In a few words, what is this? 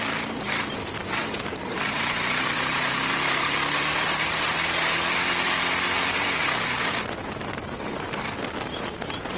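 race car engine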